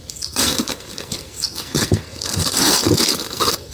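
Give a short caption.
Dry rustling and scraping of round baked loaves being handled and shifted in a woven straw basket, in two stretches broken by sharp clicks.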